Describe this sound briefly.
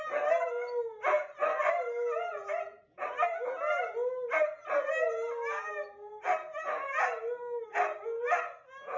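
Two huskies howling together: long, wavering calls that rise and fall in pitch and overlap one another, broken by short gaps.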